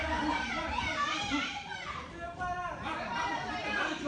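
Spectators' voices shouting over one another, several of them high-pitched, with a brief lull a little past the middle.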